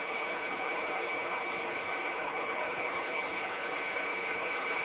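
Electric stand mixer running at a steady speed, its flat beater mixing cookie dough of butter, sugar and flour; an even motor whine that does not change.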